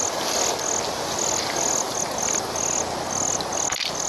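An insect chirping steadily, a short high pulse about three times a second, over the steady rush of a shallow stream; near the end, a brief loud splash as a hand is pulled out of the water.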